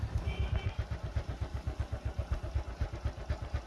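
Honda Wave 110's four-stroke single-cylinder engine idling, heard close at the muffler outlet as an even, quiet exhaust putter.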